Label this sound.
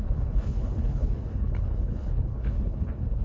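pickup truck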